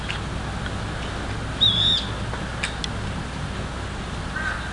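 A single short, high bird call about one and a half seconds in, over a steady low hum.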